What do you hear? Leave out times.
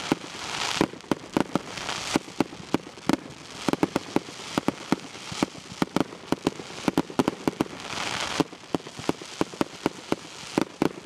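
Fireworks going off in quick succession.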